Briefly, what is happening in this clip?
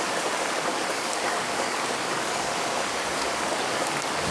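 Steady rain falling, an even hiss with scattered individual drop ticks.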